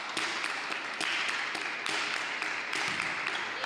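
Rhythmic clapping, about three claps a second, over a steady crowd noise.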